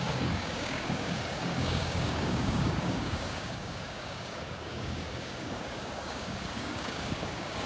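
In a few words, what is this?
aircraft engine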